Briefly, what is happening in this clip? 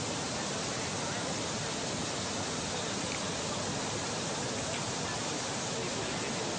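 Steady rush of a rain-swollen, flooding mountain river, muddy white water pouring fast over rocks.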